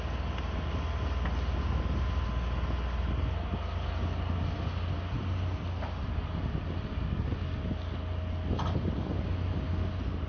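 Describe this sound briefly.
Hitachi ZX210LC crawler excavator's diesel engine running steadily while the machine works its hydraulic arm out into the mud, with wind rumbling on the microphone.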